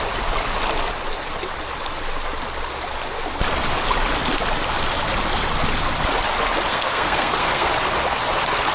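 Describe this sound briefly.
Stream water running, a steady rushing and trickling noise.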